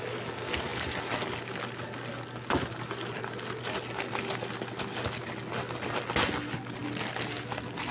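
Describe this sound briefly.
Plastic courier mailer bag and clear plastic shoe wrapping crinkling and rustling as they are handled and pulled open. A few sharp snaps of the plastic come through.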